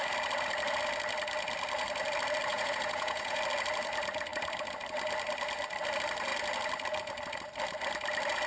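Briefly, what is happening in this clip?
Gammill longarm quilting machine stitching continuously as it is guided through free-motion feather quilting, a steady motor-and-needle running sound.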